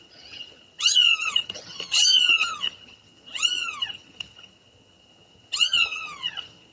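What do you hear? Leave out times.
Week-old Ragdoll kittens mewing. One long, wavering cry comes first.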